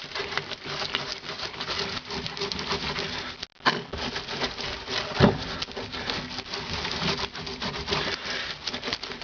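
Gloved hand smearing thick bitumen mastic over a welded steel car floor: a steady wet, crackly scratching and rubbing. A brief gap a little under four seconds in.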